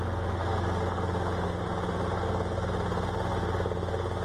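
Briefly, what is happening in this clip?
Robinson R22 Beta II helicopter running steadily. Its four-cylinder Lycoming O-360 piston engine and two-blade main rotor make a continuous drone as the helicopter settles from a low hover onto the pad.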